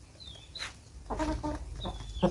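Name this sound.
chicken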